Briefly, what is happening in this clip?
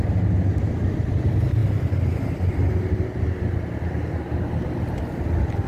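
Steady wind rumble on the microphone over the noise of street traffic, with no distinct events standing out.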